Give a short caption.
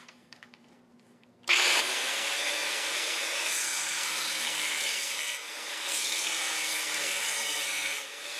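Electric angle grinder cutting the sheet steel of a 1935 Ford truck firewall.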